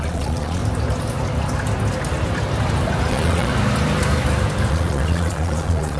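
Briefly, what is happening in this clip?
Water trickling and dripping steadily, over a low steady rumble.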